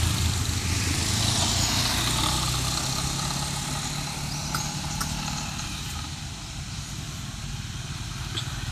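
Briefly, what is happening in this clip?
Road traffic going by, a motorbike among it.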